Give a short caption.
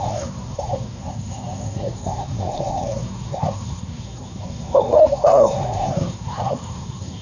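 Spotted doves cooing.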